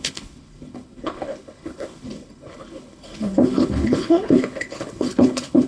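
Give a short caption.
Clinks and knocks of a light bulb and hand against the hard shiny body of a Scentsy wax warmer as the bulb is fitted into its socket.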